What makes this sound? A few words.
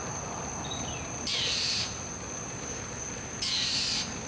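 mockingbird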